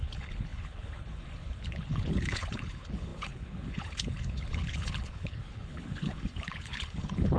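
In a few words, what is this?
splashing water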